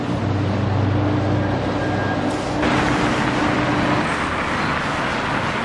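Busy city street traffic, with cars and buses running past. A low engine hum is heard for the first few seconds. About three seconds in, the road noise turns brighter and a little louder.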